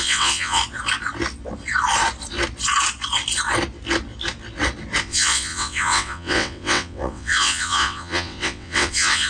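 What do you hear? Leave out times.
Close-miked crunching and chewing of ice, many sharp cracks in quick succession as hard purple ice is bitten through and ground between the teeth.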